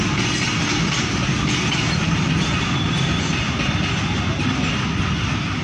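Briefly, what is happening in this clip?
Runaway goods-train wagons rolling along the track with no locomotive attached: a steady, loud noise of steel wheels running on rails.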